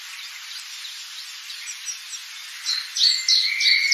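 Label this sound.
bird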